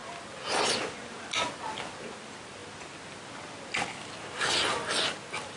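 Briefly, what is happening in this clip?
Close-up eating sounds of a man chewing pork and rice eaten by hand.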